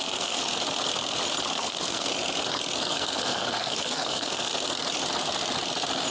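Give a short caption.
Horse-drawn sickle-bar mower running through thick hay: a steady mechanical clatter of the reciprocating knife in its six-foot cutter bar and the wheel-driven gearing.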